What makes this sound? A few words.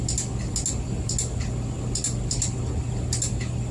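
computer mouse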